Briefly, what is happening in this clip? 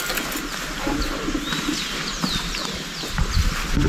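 Cattle mooing.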